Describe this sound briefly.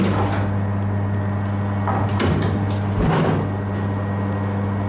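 Steady low electrical hum in a church belfry.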